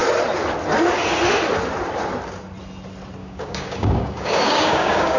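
FRC competition robot's mechanisms running: motors whirring with a steady low hum in the middle, then a sharp clunk a little past three and a half seconds in, followed by louder whirring.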